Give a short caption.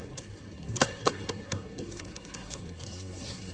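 Drinks being stirred in clear plastic cups.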